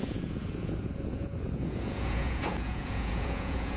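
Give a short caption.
Heavy diesel construction machinery running steadily.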